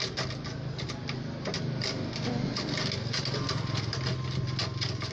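Twig stick figure jiggling on a wooden tabletop, its stick feet clattering against the wood in a quick, irregular run of light clicks and taps, several a second.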